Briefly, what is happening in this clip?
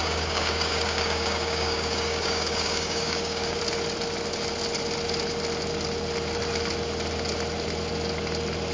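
Skid-steer loader engine running steadily while its hydraulic hopper broom spins, sweeping gravel and dirt debris into the hopper.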